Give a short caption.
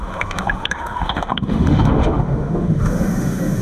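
Scuba diver breathing through a regulator underwater.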